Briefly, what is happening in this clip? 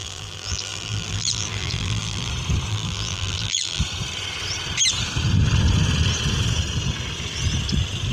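Outdoor ambience of small birds chirping in many short, high calls.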